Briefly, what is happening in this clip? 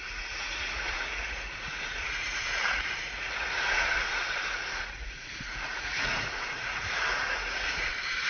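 Skis sliding and scraping over hard, icy snow, with wind rushing on the microphone.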